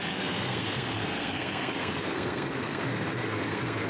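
Fast-flowing stream rushing steadily over stones.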